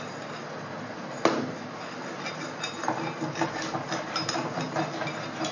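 A cleaning stick is worked inside an air rifle's steel compression cylinder: a single sharp knock about one and a half seconds in, then a run of clattering, scraping clicks as the stick rubs and taps along the inside of the tube.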